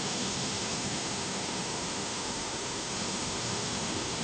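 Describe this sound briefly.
Laser cutting machine at work cutting a brake disc: a steady, unbroken bright hiss.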